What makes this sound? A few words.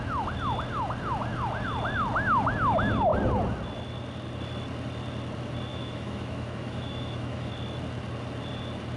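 siren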